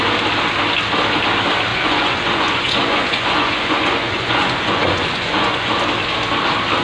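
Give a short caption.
Steady hiss of rain.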